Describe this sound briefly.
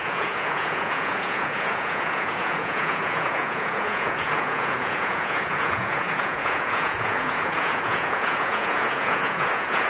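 Sustained applause from a large crowd of people clapping, steady and dense.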